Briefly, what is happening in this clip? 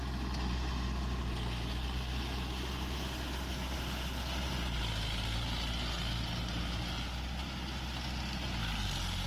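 Mahindra Arjun 555 DI tractor's four-cylinder diesel engine running steadily under load while driving a rotavator that churns the soil.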